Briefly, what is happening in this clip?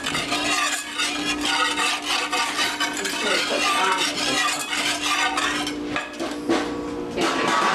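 Rapid, continuous stirring of a milk mixture in a metal saucepan on the stove, the utensil scraping round the pan. The mixture is stirred constantly while it heats and thickens.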